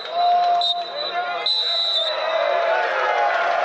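Football stadium crowd shouting and chanting, with a high whistle sounding in three short blasts, the last and longest about halfway through.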